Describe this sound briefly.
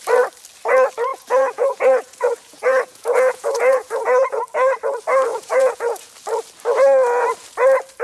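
15-inch male beagles baying on a rabbit track.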